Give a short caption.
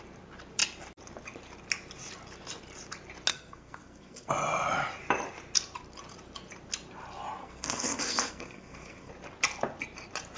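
Close-up eating sounds: chewing, with a spoon and other utensils clicking and scraping against dishes and an earthenware ttukbaegi stew pot in many short, irregular taps.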